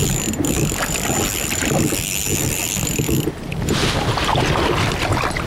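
Small knocks and water lapping around a kayak while a spinning reel is cranked, reeling in a hooked kokanee salmon. A faint high steady whine stops about halfway through.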